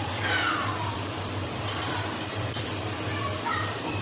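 A metal spoon stirring soup in a stainless steel pot, clinking against the pot three times: once about two and a half seconds in and twice close together near the end, the last two with a brief ringing tone. Under it a steady high-pitched whine and a low hum.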